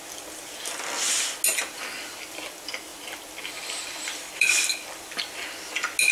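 Metal fork clinking and scraping against a plate as food is picked up: about four short, sharp clinks, each with a brief ring.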